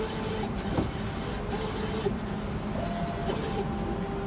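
Automated pizza-assembly machine running as it sauces and cheeses a pizza base. Its motors whine in steady tones that jump between pitches as the parts move, over a steady mechanical hiss, with a sharp click about a second in.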